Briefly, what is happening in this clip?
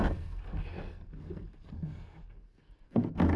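Canoe hull thunking against the rocky shore as the bow noses in to land.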